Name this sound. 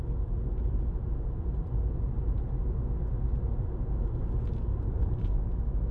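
background noise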